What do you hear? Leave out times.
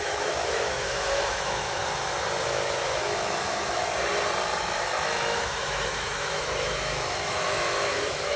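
DeWalt cordless drill spinning a round scrubbing attachment against a vinyl car door panel, running steadily with a couple of dips in level as it is worked over the panel.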